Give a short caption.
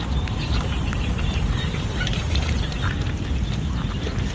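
Bare hands digging and scooping through wet mud, with small irregular squelches and clicks over a steady low rumble.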